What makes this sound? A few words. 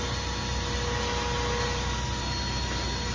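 hum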